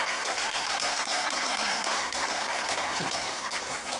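Audience applauding: many quick, irregular claps that die away near the end.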